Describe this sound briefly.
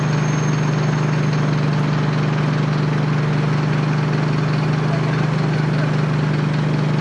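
A vehicle engine idling nearby: a steady, deep, even hum.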